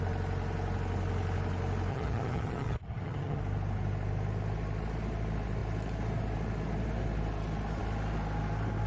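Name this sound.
jeep engine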